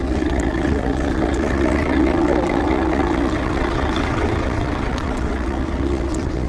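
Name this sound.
truck engine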